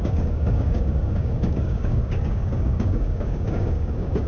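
Streetcar running along the track: a steady rumble of wheels on rail and motors, with a faint steady whine and scattered clicks.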